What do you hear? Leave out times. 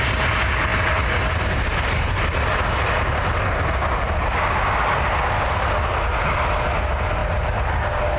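Boeing 787-8 Dreamliner's twin turbofan engines at takeoff thrust: a loud, steady jet noise with a deep rumble as the airliner accelerates down the runway for takeoff.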